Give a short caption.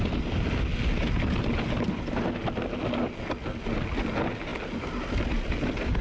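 Mountain bike rolling along a narrow dirt and stone singletrack: wind buffeting the microphone, tyres rolling over gravel and rocks, and the bike rattling over bumps.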